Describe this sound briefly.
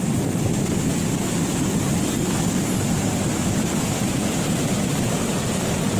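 Swat River in flood, its fast muddy water rushing past below a bridge in a steady, churning rush of noise.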